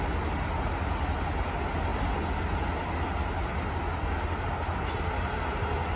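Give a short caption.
Weed sprayer train's engine running, a steady low rumble with hiss.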